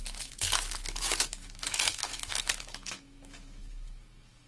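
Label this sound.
card pack wrapper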